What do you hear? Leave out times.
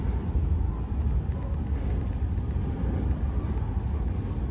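Freight cars rolling past, a steady low rumble of wheels on rail, with faint high tones now and then that drift slowly in pitch.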